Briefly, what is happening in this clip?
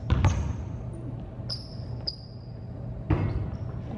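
Basketballs bouncing on a gym floor, about ten irregular bounces from two players dribbling, echoing in the large hall. Several short, high sneaker squeaks are mixed in between the bounces.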